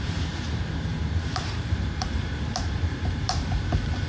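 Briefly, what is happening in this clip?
About eight light, sharp plastic clicks and taps, spaced irregularly, as a small cosmetic tube and its packaging are handled and opened, over a low steady room hum.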